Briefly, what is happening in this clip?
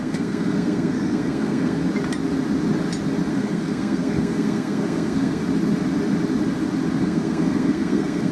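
Steady roar of a gas forge burner.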